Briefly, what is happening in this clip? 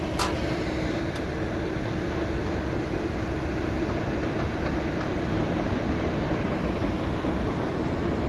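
Steady low rumble of city traffic heard from a high rooftop, with wind and a steady hum throughout, growing slowly louder.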